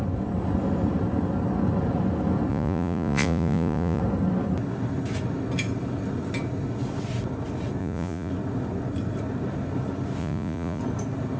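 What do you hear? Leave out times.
Gas forge burner running with a steady rushing noise, with a few light clinks of tongs against the forge.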